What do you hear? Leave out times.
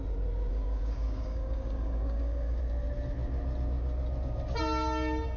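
EMD G16 locomotive's 16-cylinder two-stroke diesel engine running, heard from inside the cab.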